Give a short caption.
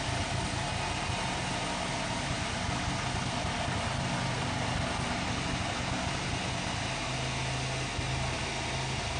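Large band sawmill driven by a lorry engine, running steadily as a teak plank is fed past the blade. It gives a constant engine drone with no breaks or changes.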